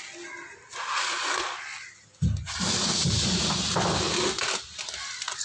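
Damp granulated sugar crunching and grating as a hand squeezes and works it together with egg white in a steel pot.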